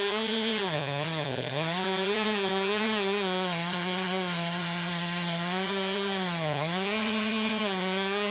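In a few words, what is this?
chainsaw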